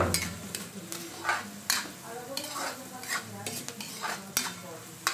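Metal spatula scraping and stirring chopped onion, garlic and ginger around a metal wok, about two strokes a second, over the steady sizzle of them frying in oil.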